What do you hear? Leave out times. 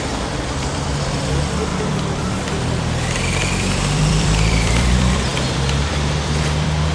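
Radio-controlled 6x6 scale truck driving over a dirt path, its motor and gears whining faintly, rising and falling with the throttle, over a steady low rumble.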